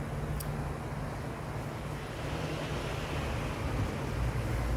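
Steady low outdoor rumble of background noise, with a single short click a little under half a second in and the rumble growing somewhat louder in the last couple of seconds.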